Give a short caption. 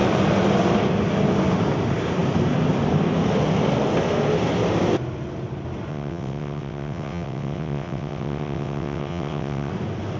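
Engines of a pack of dirt-track bomber-class stock cars running together, a thick engine drone with pitches rising and falling as the cars pass.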